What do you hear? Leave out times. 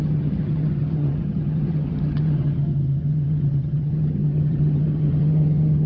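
Plow truck's engine running under a steady low rumble of driving on a snowy road.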